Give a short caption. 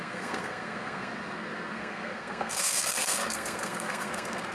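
Kitchen sounds over a steady background hum.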